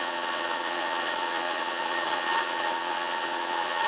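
Ikeda RM-1875 radial arm drill press's 3 HP arm-elevating motor and drive running steadily as the arm rises up the column: an even mechanical whine with several steady tones.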